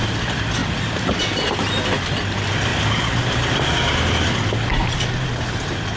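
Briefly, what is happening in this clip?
Toyota off-road truck crawling over rocks: its engine runs steadily with a low hum, with scattered knocks and clunks from the tyres and suspension working over stone.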